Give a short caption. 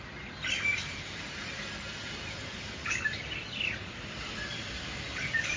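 Long-tailed shrike singing on and on.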